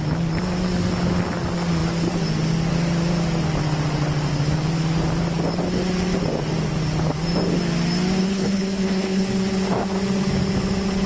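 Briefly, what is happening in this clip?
RC aircraft's motor and propeller humming steadily, heard from the onboard camera.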